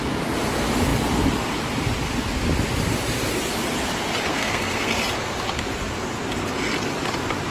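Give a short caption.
Floodwater draining into a clogged street storm drain, stirred with a pole through leaves and debris, over the steady noise of heavy rain. The drain is running far too slow, which the clearer suspects is an internal clog or a pipe overwhelmed by the other drains.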